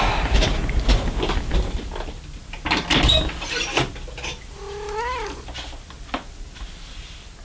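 Bedding rustles, then a single dull knock a little over two and a half seconds in, followed by a domestic cat meowing once, one call that rises and then falls in pitch, lasting under a second.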